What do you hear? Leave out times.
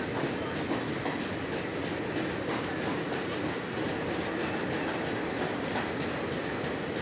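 Passenger train running through a tunnel, heard from an open coach window.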